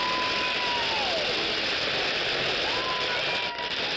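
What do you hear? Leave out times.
Long strings of firecrackers going off in a dense, continuous crackle, loud throughout.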